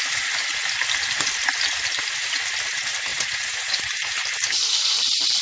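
Skewers of meat and onion frying in hot oil in a pan: a steady sizzling hiss with small crackles, which grows louder about four and a half seconds in.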